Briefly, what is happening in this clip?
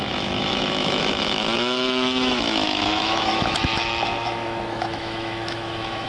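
Petrol engine of a radio-controlled model Pilatus plane running in flight.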